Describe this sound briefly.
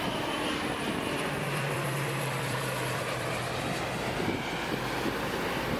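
Air Tractor crop-duster's turboprop engine and propeller during a low flyover.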